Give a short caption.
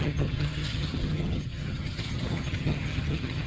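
Wind buffeting the microphone, a dense low rumble with rushing noise on top and no clear engine note.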